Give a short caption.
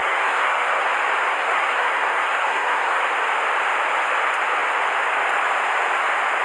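A mountain stream running over rocks: a steady, even rush of water that holds unchanged throughout.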